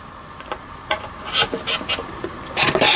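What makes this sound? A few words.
thread through paper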